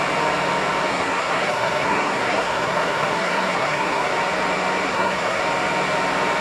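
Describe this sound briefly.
Dell PowerEdge R720xd rack server's cooling fans running steadily: an even rush of air with a steady whine.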